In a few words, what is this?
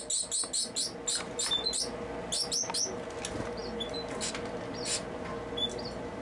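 finch chicks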